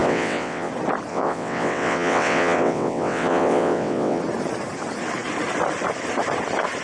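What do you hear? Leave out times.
Skis sliding and carving on groomed, packed snow, a steady rushing scrape that swells on the turns, with a few sharp edge crackles, mixed with wind rushing over the microphone at skiing speed.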